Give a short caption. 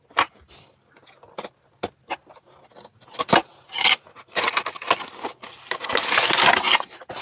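Toy packaging being opened by hand.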